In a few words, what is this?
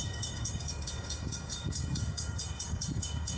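crossing bell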